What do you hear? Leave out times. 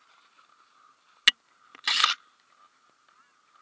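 Plastic sled sliding over snow, with a thin squeaky scraping throughout.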